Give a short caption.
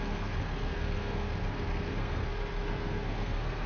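Heavy engine running steadily: a loud, constant drone with a steady low hum that does not change.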